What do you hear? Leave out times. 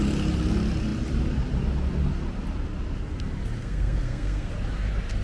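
Street traffic: a car engine running nearby.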